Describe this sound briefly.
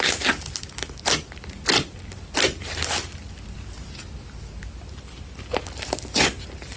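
Glossy slime being squeezed and kneaded by hand, with trapped air popping out in quick clusters of sharp clicks and crackles and short pauses between the clusters.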